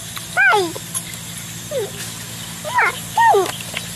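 Short animal calls, each rising and then falling in pitch, four in all with the last two close together near the end. A steady low hum runs underneath.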